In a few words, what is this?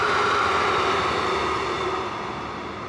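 freight train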